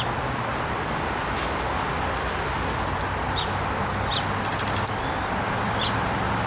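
Wild songbirds giving short, high chirps and tweets scattered over a steady low background rumble, with a quick run of clicking ticks about four and a half seconds in.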